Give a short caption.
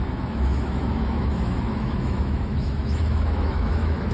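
Steady low rumble of road traffic.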